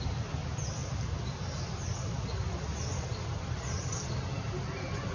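Outdoor ambience: a steady low rumble with a short, high chirp repeating about once a second.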